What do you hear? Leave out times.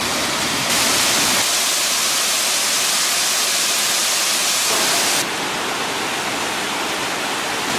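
Steady rush of falling water from a waterfall.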